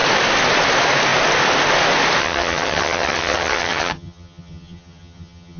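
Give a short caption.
Small mountain stream cascading over rocks: a steady rush of running water.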